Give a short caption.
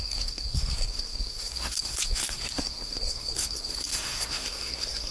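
Forest ambience: a steady high-pitched insect drone.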